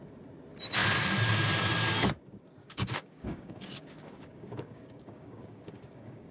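Cordless drill running for about a second and a half as it bores a hole through a clear plastic panel, with a faint motor whine. A few short clicks and scrapes follow as the panel is handled.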